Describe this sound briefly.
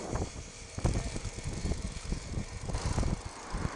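Wind buffeting the microphone of a camera carried on a moving bicycle, a gusty rumble over road noise.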